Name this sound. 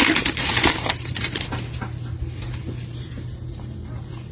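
card pack wrapper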